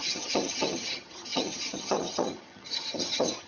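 Steel planer knife rubbed back and forth flat on a Japanese water stone: a gritty scraping in three strokes of about a second each, split by short pauses. The knife is being honed to take off the burr left by grinding.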